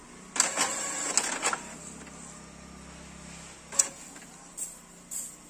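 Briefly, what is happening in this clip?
Epson L3110 inkjet printer starting a print job.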